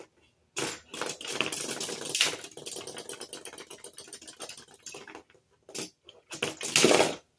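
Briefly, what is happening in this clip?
Lego spinning tops whirling and clashing on the plastic floor of a tub arena.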